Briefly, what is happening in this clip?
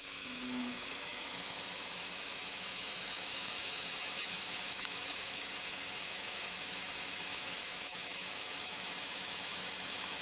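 Flowing-water ultrasonic cleaning rig running, with water streaming into a steel cup in an ultrasonic tank. It makes a steady, high-pitched hiss and whine that stays constant throughout.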